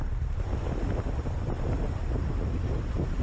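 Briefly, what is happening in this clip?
Floodwater rushing and splashing along the side and wheels of an Audi A2 as it wades through deep water on a flooded road, mixed with heavy wind rumble on the exterior-mounted camera's microphone.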